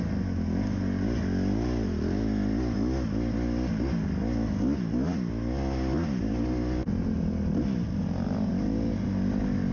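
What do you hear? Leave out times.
Honda CRF150 dirt bike's single-cylinder four-stroke engine being ridden hard, its pitch rising and falling again and again with throttle and gear changes. Heard close up from on the bike.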